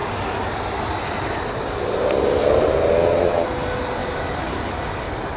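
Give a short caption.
Electric ducted fan of an Arrows Hobby BAE Hawk model jet giving a thin, high, steady whine over a steady low rumble.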